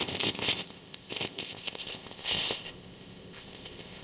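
Clear plastic packaging bag crinkling and rustling as a small drone is pulled out of it, in a few short bursts over the first three seconds, the loudest right at the start.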